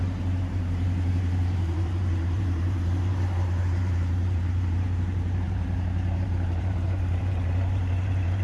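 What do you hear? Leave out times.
A 1970 Dodge Dart Swinger's 340 small-block V8 idling steadily on its fast idle, with the engine still cold.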